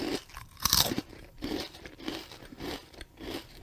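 Watermelon churro snack being bitten and chewed right at the microphone. A loud crunchy bite comes about a second in, followed by steady chewing, a few chews a second.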